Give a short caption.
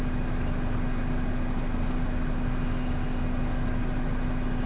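Steady low hum inside a parked car with its engine idling, with one constant droning tone.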